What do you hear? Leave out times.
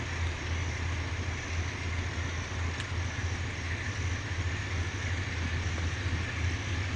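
Diesel-electric freight locomotive approaching under power, its engine drone growing steadily louder.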